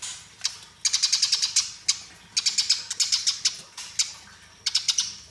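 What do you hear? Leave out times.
Eurasian tree sparrow chirping in fast, rattling rolls, bout after bout with short gaps between them. This is the rolling 'fighting' call of a tree sparrow.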